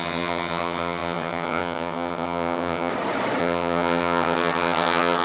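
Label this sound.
roller coaster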